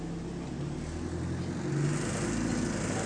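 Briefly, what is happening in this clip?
Bus engine running as the bus drives along, heard from inside the passenger saloon as a steady low drone.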